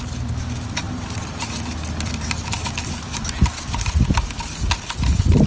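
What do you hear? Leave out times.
Paint being stirred with a stick in a thin plastic cup: a steady run of light clicks and scrapes against the cup.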